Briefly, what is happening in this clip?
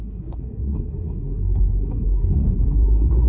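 Car cabin noise while driving: a steady low engine and road rumble.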